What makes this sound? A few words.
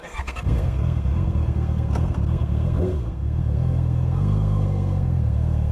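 motorcycle engine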